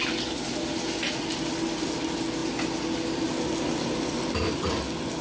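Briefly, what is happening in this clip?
Shrimp sizzling as they start to fry in a hot nonstick pan, stirred with a wooden spatula that clicks and scrapes against the pan.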